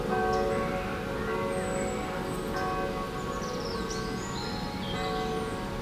La Hulpe, Belgique - Faraway bells
Into the woods, birds singing, distant noise from the La Hulpe bells and a lot of traffic drones.
La Hulpe, Belgium, May 2017